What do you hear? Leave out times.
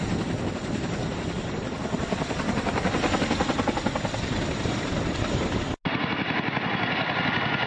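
Boeing CH-47 Chinook tandem-rotor helicopter: the steady thrum of its twin rotors and turbine engines, in spliced recordings.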